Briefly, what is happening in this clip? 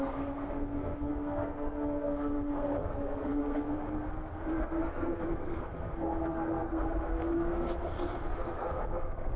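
Eahora Juliet e-bike under way.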